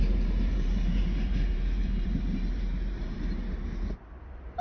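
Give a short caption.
Freight wagons rolling past close by with a loud rushing rumble that fades away.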